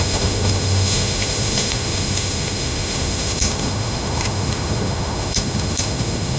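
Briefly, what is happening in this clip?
Beef sizzling softly on the wire grate of a Japanese tabletop grill, with a few sharp clicks of metal tongs against the grate and meat as the slices are turned.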